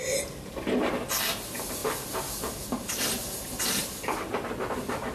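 A person sipping white wine from a glass and working it in the mouth, heard as a run of irregular short hissing and rubbing noises.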